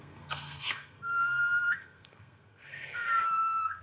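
Rose-ringed parakeet making two high, whistle-like calls, each a short hissy sound followed by a held note that turns up at the end. It is mimicking the word "mittu" that it is being taught.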